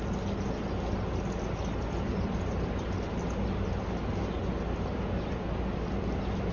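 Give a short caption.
Steady rushing background noise with a low hum, with light crinkling of a small plastic parts bag being handled and opened.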